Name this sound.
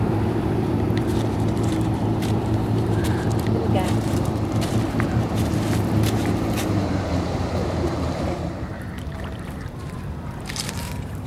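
engine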